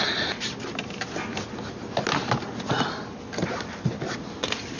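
Plastic door sill trim panel of a 3rd-gen Lexus IS being pulled up by hand off its retaining clips: one sharp click about two seconds in as a clip lets go, with fainter clicks and plastic rustling around it.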